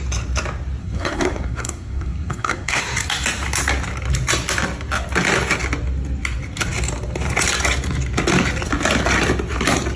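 Small cardboard toiletry boxes and their plastic contents being handled on a stone countertop: irregular quick clicks, taps and light scrapes of card and plastic, many to the second at times.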